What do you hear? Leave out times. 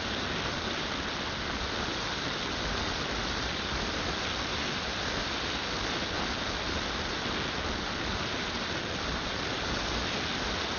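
Steady wind rush and buffeting on the onboard camera's microphone, mixed with the hum of the Skywalker X-8 flying wing's electric motor and pusher propeller in cruising flight.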